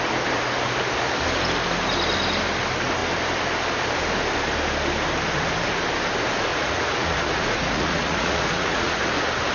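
Steady, even outdoor background hiss with no clear single source, with a brief high chirping sound about two seconds in.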